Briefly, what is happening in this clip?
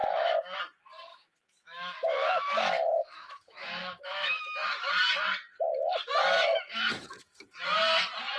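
Birds calling.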